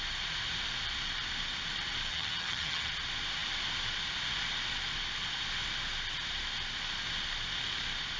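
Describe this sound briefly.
Single-engine Cessna's piston engine and propeller running steadily through the landing approach, mixed with wind rushing over the microphone.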